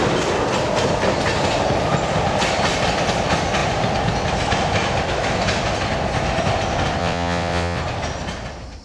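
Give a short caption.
Railroad tank cars rolling past on steel wheels with a steady clickety-clack over the rail joints.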